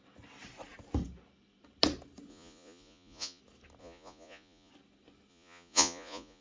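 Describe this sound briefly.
Handling noise from a leather winter boot being gripped and turned over by hand on a wooden desk.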